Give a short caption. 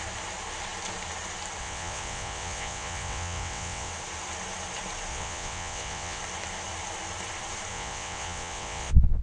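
Chicken pieces, onion and capsicum sizzling in oil in a frying pan, a steady hiss.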